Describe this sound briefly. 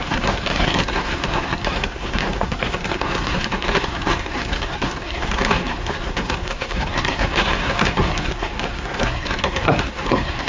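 Rain falling on a car, heard from inside the cabin: a steady patter with scattered louder single drops striking the body and glass.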